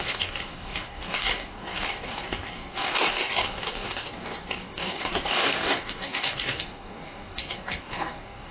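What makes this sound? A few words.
paper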